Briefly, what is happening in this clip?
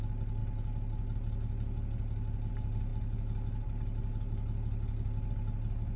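Old Chevy pickup's engine idling steadily.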